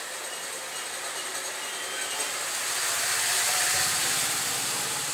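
Motor vehicle going past, its engine and road noise growing louder to a peak about four seconds in, then easing off.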